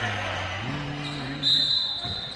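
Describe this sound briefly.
Basketball bouncing on a hardwood gym floor during play, with short high sneaker squeaks a few times and players and spectators calling out, all echoing in a large gym.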